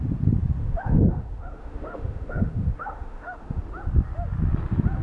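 Wind rumbling on the microphone, with a series of about ten short, arched animal calls, two or three a second, starting about half a second in and fading out near the end.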